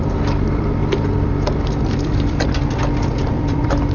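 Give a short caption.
Steady running water in a stainless steel grooming tub with a low hum, overlaid with crackling, squelching clicks as shampoo is worked by hand into a wet dog's coat.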